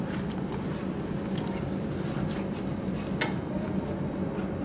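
Heavy sailcloth being slid and positioned by hand on a sewing machine table, with faint rustling and two light clicks, over a steady low hum.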